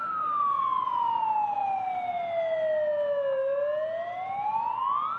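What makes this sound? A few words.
siren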